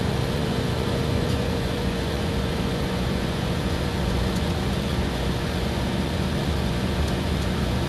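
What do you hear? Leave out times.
Iveco Crossway bus's diesel engine running steadily under way, heard as a constant low drone from inside the bus.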